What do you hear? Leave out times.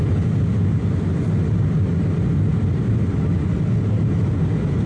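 Steady cabin noise inside an Embraer 190 climbing out after takeoff: a deep, even roar of airflow and the jet's CF34 turbofan engines, with a faint high steady whine above it.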